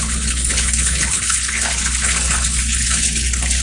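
Tap water running into a plastic bowl as vegetables are rubbed clean by hand under the stream, a steady splashing hiss. A steady low electrical hum sits underneath.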